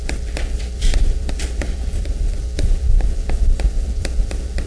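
Steady low mains hum from the lecture-hall sound system, with a scatter of light irregular taps and clicks, a few each second.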